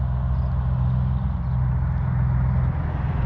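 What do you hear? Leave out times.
A road vehicle passing by.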